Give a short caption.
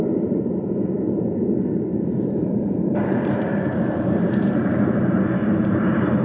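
Boeing 747's four jet engines at takeoff power as it climbs away.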